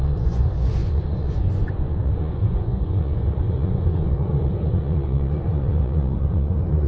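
Steady low rumble of distant jet aircraft engines at an airport, with a few faint rustles about a half to one and a half seconds in.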